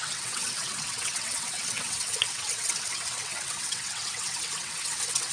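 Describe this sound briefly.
Water trickling steadily in a small irrigation ditch.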